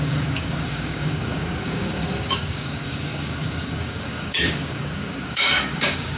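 A metal ladle stirring a pot of boiling meat stock, clinking against the metal pot a few times. The clinks are sharp and ring briefly, the loudest in the last two seconds, over a steady bubbling.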